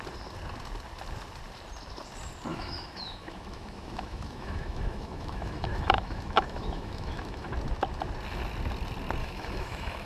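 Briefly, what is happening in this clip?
Mountain bike riding along a dirt trail, heard from a camera on the rider: a steady low rumble of tyres and wind, broken by sharp rattles and knocks as the bike goes over bumps.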